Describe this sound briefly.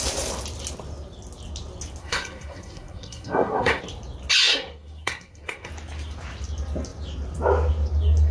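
Water splashing and dripping while a large dog is washed by hand outdoors.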